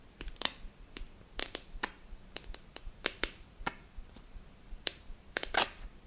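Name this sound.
glue tube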